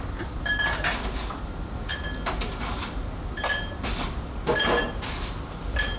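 Dishes and cutlery clinking: a run of short ringing clinks, one every second or so.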